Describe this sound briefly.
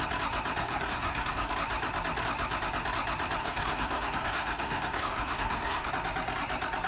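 Toyota Celica Supra Mk2's straight-six being cranked on the starter motor, a steady fast rhythm of compression pulses that keeps going without the engine catching.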